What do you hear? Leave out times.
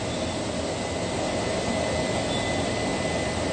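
Steady hum and hiss of production-floor machinery and air handling, with a constant high-pitched whine.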